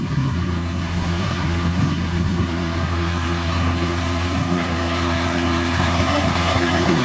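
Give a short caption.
Motor grader's diesel engine running steadily while the machine creeps forward spreading soil and gravel.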